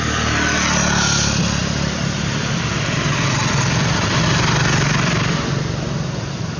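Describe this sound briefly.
Road traffic: several vehicles pass one after another, each swelling up and fading away, over a steady low engine hum.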